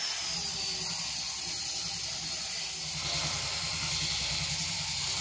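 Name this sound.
belt sander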